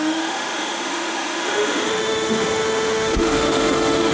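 Electric air pump switching on and running steadily to inflate an air mattress, its whine rising briefly as the motor spins up. Two dull knocks near the end.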